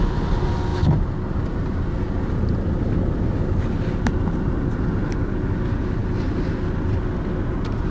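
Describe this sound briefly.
Storm wind buffeting a car, heard from inside the cabin as a steady low rumble.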